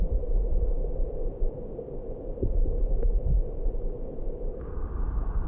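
Stream water rushing and rumbling, heard muffled through a camera held underwater, with a few soft low knocks.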